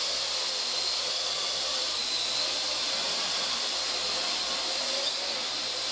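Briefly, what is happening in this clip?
Parrot AR.Drone quadcopter hovering, its four electric motors and propellers making a steady high whine.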